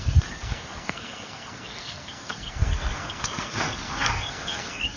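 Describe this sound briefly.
Bush ambience with small birds chirping in short repeated phrases, scattered snaps and rustles in the grass, and low gusts of wind buffeting the microphone.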